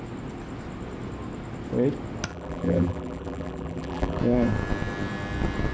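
Electric pet hair clipper switched on about three and a half seconds in, its small motor and blade then running with a steady high-pitched whine. A sharp click comes a little before the motor starts.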